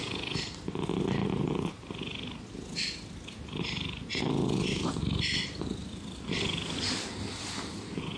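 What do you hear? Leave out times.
Domestic tabby cat purring faintly.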